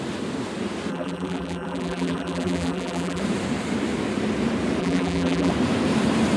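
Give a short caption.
Freight train's tank cars and covered hoppers rolling across a concrete bridge.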